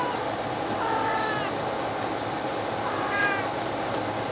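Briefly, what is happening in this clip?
Domestic cats meowing.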